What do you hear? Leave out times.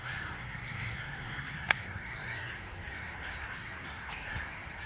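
A large flock of waterfowl honking continuously, many calls overlapping in a dense chorus, over a low rumble.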